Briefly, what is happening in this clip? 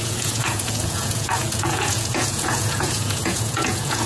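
Chopped red onion and garlic sizzling in oil in a nonstick frying pan, with scattered sharp clicks throughout.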